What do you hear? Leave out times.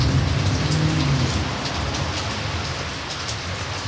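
Steady heavy rain with scattered sharp drop ticks.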